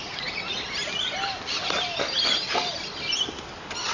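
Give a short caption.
Birds chirping and calling throughout, many quick high chirps.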